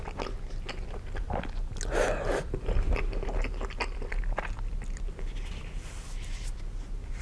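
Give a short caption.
Close-miked eating of spaghetti with meat sauce, sausage slices and melted cheese: irregular wet chewing and biting sounds as forkfuls of noodles are taken into the mouth.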